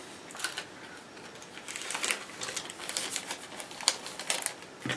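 Thin clear plastic bag crinkling as it is handled, in faint, irregular little crackles.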